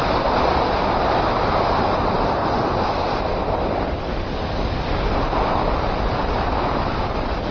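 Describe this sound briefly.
Wind rushing over the microphone of a moving Suzuki Bandit 1250 motorcycle, a steady noise that swells and eases several times.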